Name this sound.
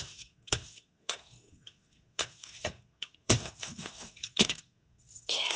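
paintbrush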